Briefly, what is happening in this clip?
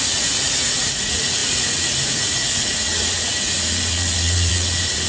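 Bicycle hub's freehub ratchet buzzing as the wheel spins in a truing stand: a fast, steady clicking that continues without a break.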